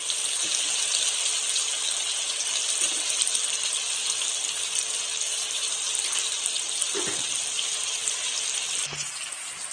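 Chopped onions frying in oil in a kadhai, a steady sizzle, with a metal spoon stirring now and then.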